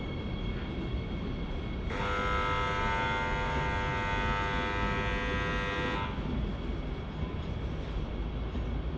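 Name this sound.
train horn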